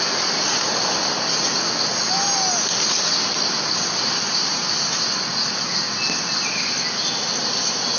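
Steady high-pitched drone of an insect chorus in the forest canopy, with a few faint clicks.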